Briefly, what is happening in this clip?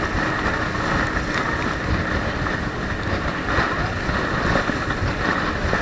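Steady rush of water and wind past a banana boat towed at speed across the sea, with a faint low hum running underneath.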